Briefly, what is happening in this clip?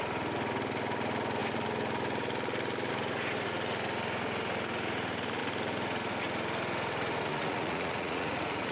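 The engine of a 1970 Sears Suburban 12 garden tractor running steadily while the tractor drives and maneuvers with its front loader.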